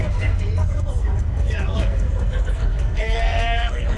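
Indistinct crowd chatter over a steady low rumble. About three seconds in comes a short high cry, held on one pitch for under a second.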